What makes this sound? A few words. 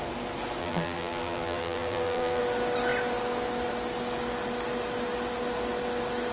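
electric motor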